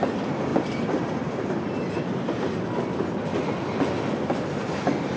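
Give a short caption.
Freight train of covered hopper cars rolling past close by: steady rail rumble with steel wheels clicking over rail joints and track work.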